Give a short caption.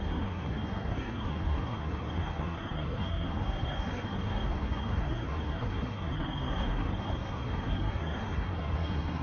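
Steady low rumble of distant town noise with a faint, steady high whine.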